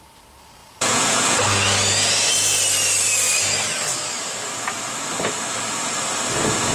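Electric mitre saw running, starting suddenly about half a second in, with a high whine that bends down and back up as it runs.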